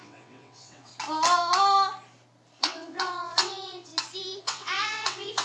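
A young child singing in short wordless phrases, with sharp clicks or taps in between.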